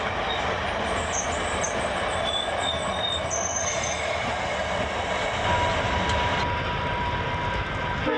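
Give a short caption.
Stainless-steel passenger train cars rolling slowly past on jointed track.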